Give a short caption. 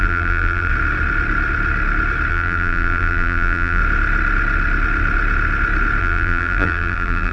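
BMW K1300S motorcycle's inline-four engine running, heard from a fairing-mounted camera with low wind rumble and a steady high whine.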